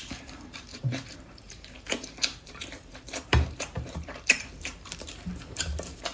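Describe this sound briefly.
A person chewing and smacking their lips while eating chicken and rice by hand: many short, irregular wet clicks and smacks.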